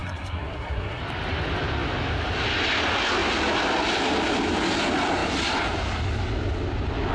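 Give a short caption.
Twin turbofan engines of a Boeing KC-46A Pegasus tanker at takeoff power during the takeoff roll.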